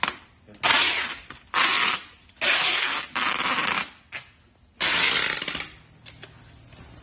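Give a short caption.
Packing tape pulled off a handheld tape dispenser in about seven short, loud, hissing pulls, wrapping plastic-film-covered aluminium profiles.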